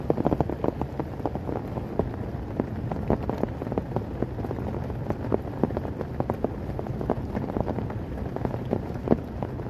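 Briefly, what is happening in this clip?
Heavy rain falling steadily, with many sharp drop hits on a tarp overhead.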